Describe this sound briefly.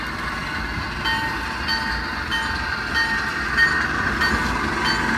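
Sound decoder of an HO scale ALCO S-4 model playing its diesel locomotive sound through the model's small speaker, growing steadily louder as the locomotive approaches.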